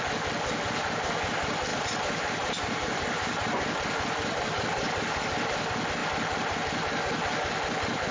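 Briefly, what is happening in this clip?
A bandsaw mill's engine running steadily at idle with an even, fast pulsing, while the log is set on the carriage between cuts.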